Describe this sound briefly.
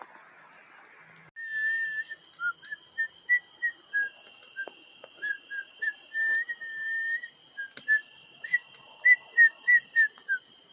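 A boy whistling a tune: a run of clear single notes, mostly short.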